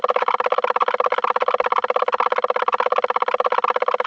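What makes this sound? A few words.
buzz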